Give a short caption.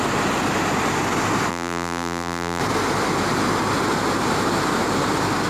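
Steady rush of a shallow river running over rocks and small rapids.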